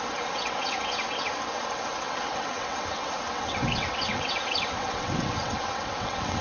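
Steady high-pitched insect chorus, with two short runs of rapid small-bird chirps, about half a second in and again around three and a half seconds in. A few soft low thumps in the second half.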